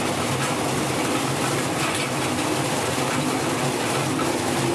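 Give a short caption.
QX-608 taro peeling and washing machine running: its six rotating brush rollers scrub and tumble a load of taro in the stainless steel trough under water spray. The noise is a steady, even rush with a low motor hum beneath it.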